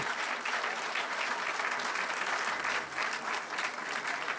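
Audience applauding: a dense, steady patter of many hands clapping, easing off slightly near the end.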